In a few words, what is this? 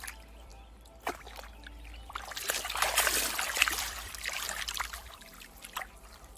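water splashing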